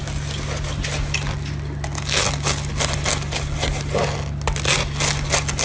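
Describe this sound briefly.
Large knife cutting through the crisp crust of a pressed toasted sandwich on a wooden cutting board.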